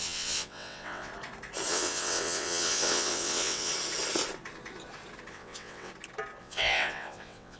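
A person slurping instant ramen noodles off chopsticks: a short slurp at the start, then a loud, long slurp of nearly three seconds from about one and a half seconds in. A brief shorter slurp or sniff follows near the end.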